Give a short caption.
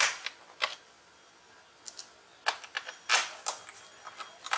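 Small screwdriver driving screws into a laptop's plastic bottom case.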